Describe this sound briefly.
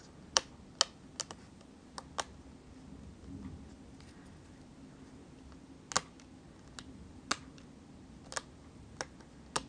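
Irregular light, sharp clicks and taps as a fine metal-tipped pick tool pokes small die-cut paper stars out of a cardstock panel on a craft mat, about fifteen in all and unevenly spaced.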